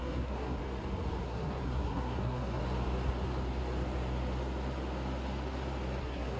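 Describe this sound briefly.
Engine of rice harvesting machinery running steadily under a constant mechanical din, with three short hissing rushes in the later part.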